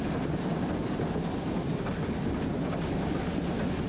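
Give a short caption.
Tractor-mounted New Idea corn picker working, with ears of corn being carried up its elevator and the International 686 tractor running beneath it.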